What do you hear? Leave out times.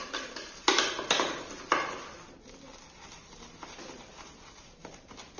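Shaving brush lathering shaving cream: soft, uneven brushing strokes on skin.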